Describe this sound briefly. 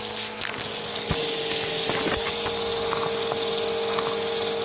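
Vacuum cleaner running steadily through a hose with a narrow nozzle, sucking up a pile of small dry debris that crackles and rattles up the hose. The motor's tone dips briefly several times.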